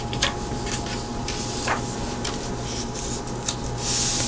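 Fingertips tapping and brushing over the glossy paper pages of a Pokémon TCG player's guide booklet as a page is turned: soft scattered taps, with a brief paper rustle about four seconds in.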